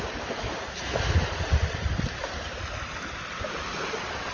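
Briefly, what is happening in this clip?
Small waves washing onto a beach, with irregular wind gusts buffeting the microphone.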